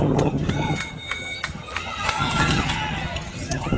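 Men's voices shouting and calling across a football pitch during play, over a low rumble, with a quick run of sharp taps in the first couple of seconds.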